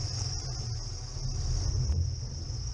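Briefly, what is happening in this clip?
Chevrolet Niva driving slowly through snowy, icy ruts.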